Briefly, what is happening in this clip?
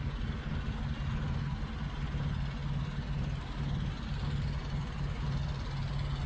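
Kenworth semi truck's diesel engine idling: a steady low drone that holds an even pitch throughout.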